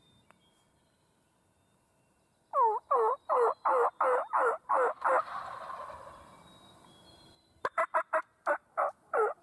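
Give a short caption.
Turkey yelping.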